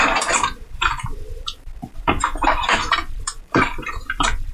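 Foil-wrapped trading card packs crinkling and clicking as a hand pulls them out of an opened cardboard hobby box, in a run of scattered short clicks.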